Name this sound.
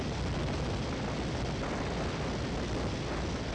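motorcycle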